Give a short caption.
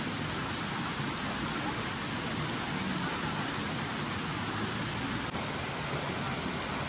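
Mountain stream rushing over rocks and small cascades, a steady, even rush of water.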